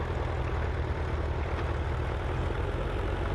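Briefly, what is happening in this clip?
Massey Ferguson 35 tractor engines running steadily under load while pulling cultivators through soil.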